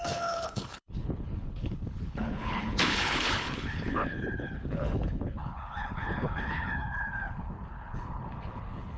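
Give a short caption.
Chickens clucking.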